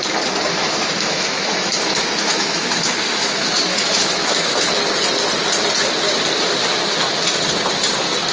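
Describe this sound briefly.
N gauge model train, the Graham Farish Ivatt '2MT' 2-6-0 on test, running along the layout's track: a steady quiet rolling noise dotted with many small clicks of the wheels over rail joints and pointwork.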